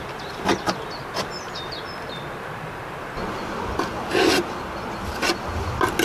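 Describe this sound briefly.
Steel trowel scraping and tapping mortar onto the bricks of a brick stove: irregular short scrapes and knocks, a few longer scrapes among them.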